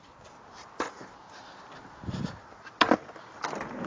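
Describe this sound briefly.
Scattered knocks and handling sounds as a person climbs out of a van.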